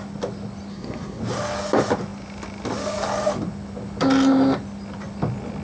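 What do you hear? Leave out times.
Epson Stylus Photo R1900 inkjet printer, converted for direct-to-garment printing, running.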